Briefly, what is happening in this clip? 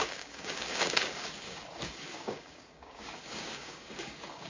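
Plastic packaging crinkling and rustling as a pack of plastic-coated wire hangers is opened and handled.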